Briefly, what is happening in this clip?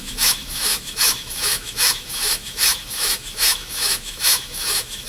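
Scratch-built model marine walking beam engine running on its first test, giving off a fast, even train of hissing exhaust puffs with the clatter of its valve gear. It is breaking in against heavy valve springs, with no paddle wheels or flywheel fitted to even it out.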